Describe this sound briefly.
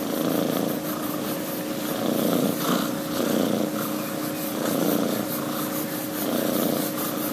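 Ginger kitten purring softly in its sleep.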